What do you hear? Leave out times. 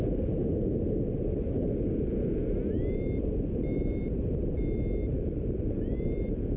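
Strong wind rushing and buffeting over the microphone, with faint short high beeps that swoop up and hold, coming in irregular clusters.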